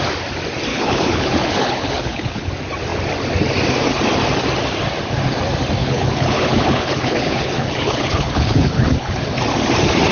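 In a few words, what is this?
sea waves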